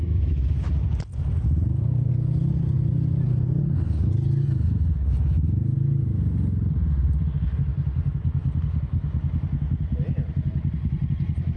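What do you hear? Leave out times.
Side-by-side UTV engine running under load, its pitch rising and falling with the throttle.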